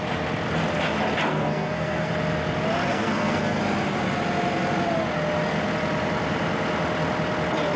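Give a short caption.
The four-cylinder turbo diesel engine of a 2019 John Deere 5090E tractor running as the tractor drives about.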